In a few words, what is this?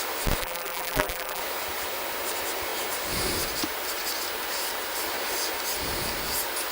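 stylus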